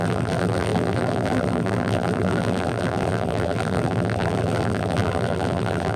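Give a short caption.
British Rail Class 37 diesel locomotive's English Electric 12-cylinder turbocharged engine working hard with a steady, loud thrash, heard from the cab window.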